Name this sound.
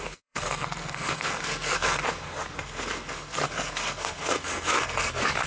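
cutting material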